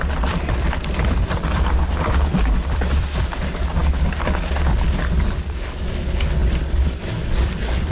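Mountain bike rolling over loose gravel and dirt: tyres crunching on stones, with frequent short clicks and rattles from the bike, and wind rumbling on the microphone.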